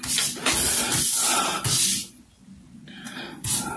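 Paper rustling and sliding as a planner's pages are set down on a desk and handled, loudest in the first two seconds, with a few fainter rustles near the end.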